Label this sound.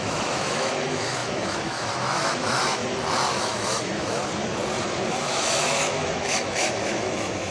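monster truck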